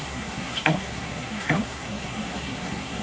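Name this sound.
frying egg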